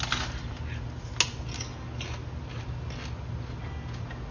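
Soft crunching of sweet and salty popcorn being eaten, with light crinkles from the plastic snack bag and one sharper click about one and a half seconds in, over a steady low hum.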